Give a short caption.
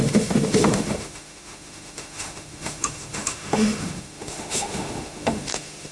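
A hamster's claws clicking and tapping on the hard plastic of a toy van, a few sharp separate clicks.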